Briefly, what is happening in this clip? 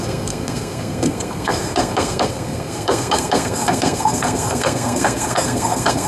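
Steel blade held in a honing jig, stroked back and forth on a fine diamond sharpening plate: a steady gritty rasp with a quick run of sharp ticks from the strokes, honing the micro bevel.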